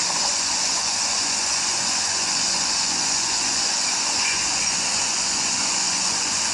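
Steady faint hiss of the microphones and sound system in a pause between recited phrases, with no voice.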